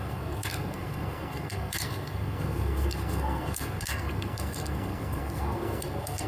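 Small screwdriver and fingers working on the plastic body of a mechanical praying-mantis toy as its screws are taken out: scattered sharp clicks and light plastic taps over a low steady hum.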